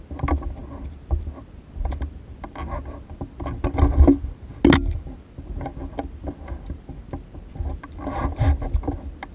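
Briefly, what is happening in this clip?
Irregular scuffing footsteps and bumps of hikers moving over rock and gravel, mostly dull and low.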